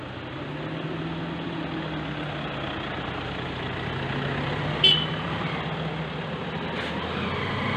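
Engine of a Toyota Innova running steadily as it drives slowly past at close range, with a brief horn toot about five seconds in.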